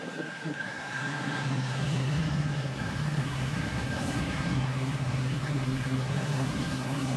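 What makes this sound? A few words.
freight train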